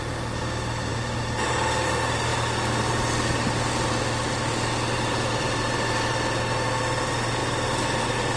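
A fire engine's engine runs steadily at raised throttle, driving its Godiva fire pump while the hose reels are open. About a second in, the sound gets louder and higher.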